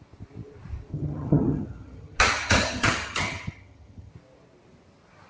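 Four quick, sharp clacks about a third of a second apart, each with a short decay.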